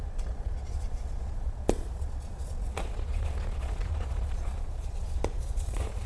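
Reformed gym chalk being crushed and crumbled, with a handful of sharp snaps scattered over a constant low rumble.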